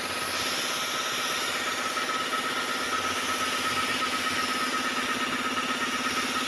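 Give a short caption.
A motor running steadily, with a constant high whine over a lower hum.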